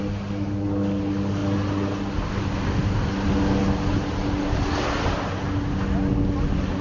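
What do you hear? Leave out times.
Small waves washing up on the beach with wind buffeting the microphone.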